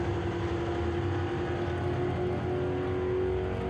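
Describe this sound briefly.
Ford Mustang and Ford Torino drag cars idling and blipping their engines at the starting line.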